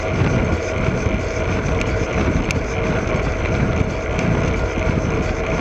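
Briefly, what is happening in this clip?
Koga Kimera road bike rolling steadily along an asphalt lane, heard from a camera under its saddle: a continuous tyre and drivetrain hum over a low rumble of wind on the microphone.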